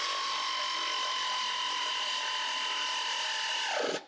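Air ratchet running steadily with a high whine and air hiss as it drives in a bolt drawing the 4L60E transmission up against the engine; the whine winds down and stops about four seconds in as the trigger is let go.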